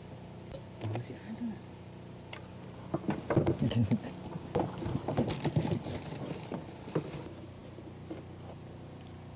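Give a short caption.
Steady high-pitched insect chorus, unbroken throughout.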